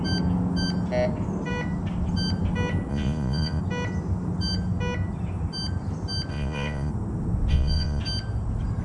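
Ricomax metal detector beeping as a Barber silver quarter is moved over its search coil: a dozen or so short, irregular beeps in a few different pitches, each one the detector signalling the coin in range. The tone given for the silver Barber quarter sounded a little different from the other targets.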